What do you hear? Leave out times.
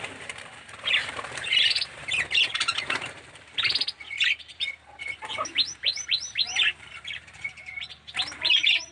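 A flock of budgerigars chirping and chattering.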